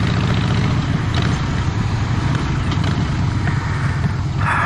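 A vehicle engine running steadily, a low, even throb, with a few faint clicks.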